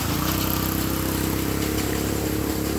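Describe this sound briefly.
ATV (quad bike) engines running and revving as the quads drive through a shallow stream.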